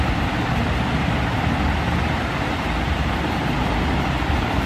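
Steady low background rumble with a faint hiss, unchanging throughout.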